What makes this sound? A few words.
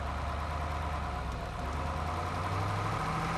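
truck engine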